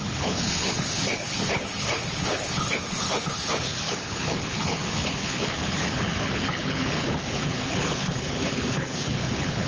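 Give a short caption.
GWR Modified Hall 4-6-0 steam locomotive No. 6989 'Wightwick Hall' pulling away with its train.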